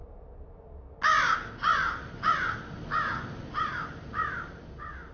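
A bird giving a series of about eight harsh cawing calls, a little under two a second, each falling in pitch and each fainter than the last, starting about a second in. A faint low hum runs underneath.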